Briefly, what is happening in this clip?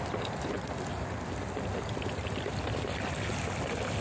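Small tricycle wheels rolling through a shallow puddle, the water splashing and trickling, over a steady hiss with scattered small clicks.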